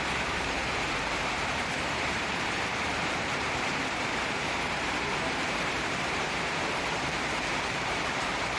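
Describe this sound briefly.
Heavy rain pouring steadily onto a flooded street and pavement, a dense even hiss of downpour.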